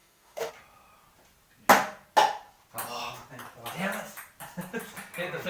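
A ping-pong ball bouncing on a beer pong table: a light tick, then two sharp, loud bounces about half a second apart, followed by voices.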